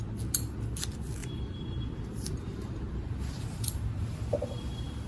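Steel garden scissors being handled and set down: several short, light metallic clicks spaced irregularly over a steady low background hum.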